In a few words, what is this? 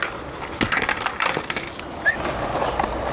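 skateboard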